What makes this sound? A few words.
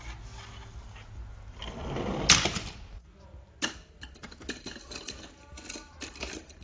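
toy cars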